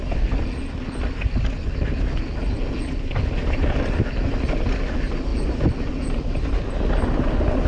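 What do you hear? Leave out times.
Mountain bike rolling down a dirt trail: steady rumble of the tyres over the ground with the bike rattling.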